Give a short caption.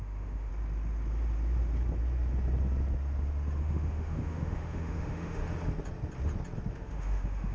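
Wind buffeting the microphone of a camera mounted on a moving classic Mercedes-Benz, over the car's engine running.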